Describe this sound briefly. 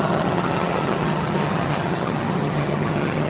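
The Overland passenger train arriving and running past close by.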